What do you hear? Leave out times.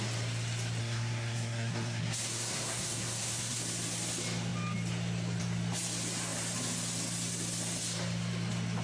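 Vacuum milking machine in a goat milking parlour: a steady low hum from the vacuum system.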